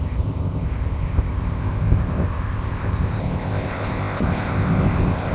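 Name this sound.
traffic noise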